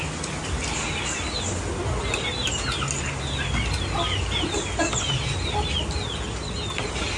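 Chickens clucking and chirping, many short falling calls one after another, over a low steady hum.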